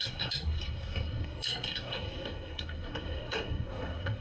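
Adjustable wrench being set and fitted onto a chrome tub-spout fitting: scattered sharp metal clicks and clinks, the loudest about one and a half seconds in and another near three and a half seconds.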